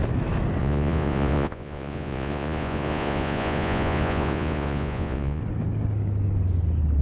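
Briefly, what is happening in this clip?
Heavy wind rush on the microphone and road noise from a Subaru WRX driven hard through an autocross course.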